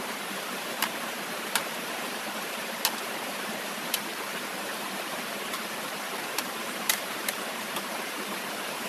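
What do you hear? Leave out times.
Steady rush of a small waterfall tumbling over rocks in a stream, with light, sharp clicks and taps now and then close by.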